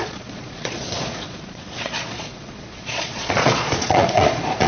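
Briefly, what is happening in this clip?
A hardcover picture book being handled: the cover opened and pages turned, with soft paper rustles and a few light taps.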